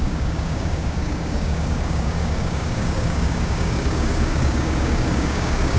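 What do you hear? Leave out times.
Steady low engine drone running without change.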